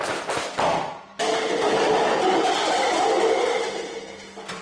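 Two sharp pops from the Nerf Rival Hades blaster firing foam balls. Then a sudden long clatter as a stacked pyramid of red targets is knocked down and tumbles and rolls across the floor, fading out after about three seconds.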